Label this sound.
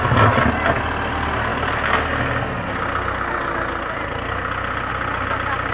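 tractor engine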